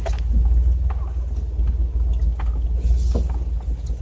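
Jeep's engine running at crawling speed on a rough trail, a steady low rumble, with scattered knocks and rattles from the body and suspension over the bumps.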